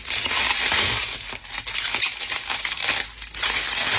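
Plastic bubble wrap crinkling and crackling as hands unwrap a perfume box, in irregular bursts.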